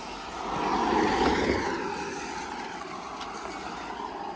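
A motor vehicle passing close by: its engine and road noise swell about a second in and then ease off into steady traffic hum.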